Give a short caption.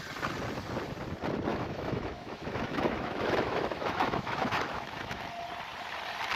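Express passenger train running at speed, heard from an open coach doorway.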